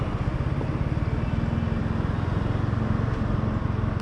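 Yamaha R15 V3's single-cylinder engine running at low revs, a steady low pulsing.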